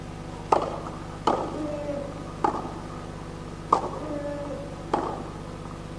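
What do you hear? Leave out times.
Tennis rally on a clay court.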